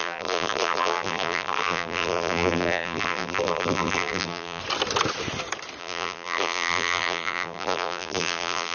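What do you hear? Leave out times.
Voices talking in the background, with many short clicks, knocks and rattles of hands working wire and tools on a wiring board.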